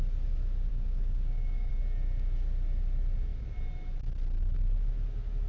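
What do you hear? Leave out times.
Deep, steady engine rumble of a bus moving slowly, heard from inside the bus.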